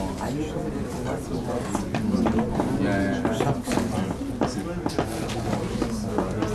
Bratislava-Petržalka, Slovenská republika - At the Alien Police Department I
Queueing at Bratislava's Alien Police Department